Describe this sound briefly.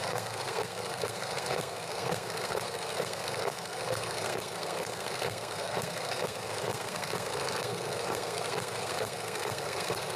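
Small horizontal model gasoline engine running on its own, a steady, even train of sharp firing pops.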